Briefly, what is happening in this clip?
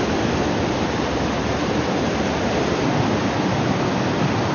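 Small waterfall splashing over rocks into a stream, a steady rush of water.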